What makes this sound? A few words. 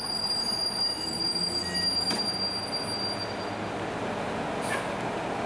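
squeal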